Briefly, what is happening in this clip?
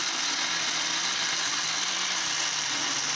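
Electric countertop blender: a couple of light knocks as the jar is seated on the base.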